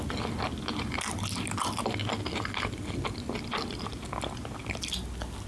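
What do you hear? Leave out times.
Close-miked eating of a fried vegetable samosa: biting, crunching and chewing, with many small sharp crunches of the pastry in an irregular run.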